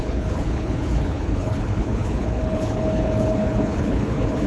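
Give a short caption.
Pressure washer engine and pump running steadily: a constant low drone with a faint steady hum.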